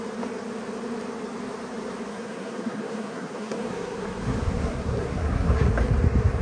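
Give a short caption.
Honeybees buzzing around an open hive, a steady hum throughout.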